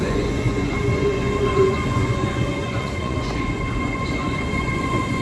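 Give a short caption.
Great Western Railway Hitachi Intercity Express Train running past along the platform, its wheels rumbling.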